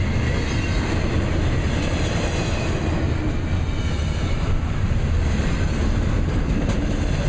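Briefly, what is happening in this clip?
Double-stack intermodal well cars of a freight train rolling steadily past: a continuous rumble of steel wheels on rail with clickety-clack over the joints and faint wheel squeal at times.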